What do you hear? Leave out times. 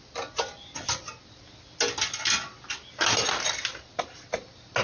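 A hand tool knocking repeatedly on a hard surface.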